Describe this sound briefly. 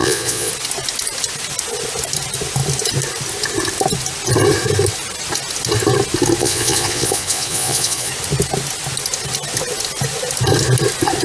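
Underwater sound over a shallow coral reef picked up by the camera: a constant scatter of small clicks and crackles.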